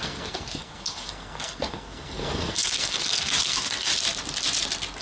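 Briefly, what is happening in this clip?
Eating sounds close to the microphone: chewing and crunching of fried food.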